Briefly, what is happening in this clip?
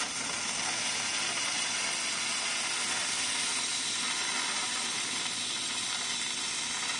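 20 kW fiber laser cutting machine cutting 50 mm mild steel with oxygen assist gas: a loud, steady hiss of the gas jet and burning steel at the cut.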